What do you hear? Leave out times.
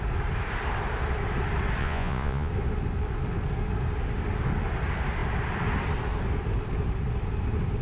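Wind rumbling on the microphone of a moving e-bike, under a steady whine from the bike's motor.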